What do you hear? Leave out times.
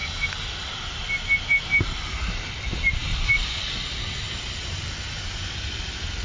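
Garden hose nozzle spraying a steady stream of water onto a lawn, a continuous hiss.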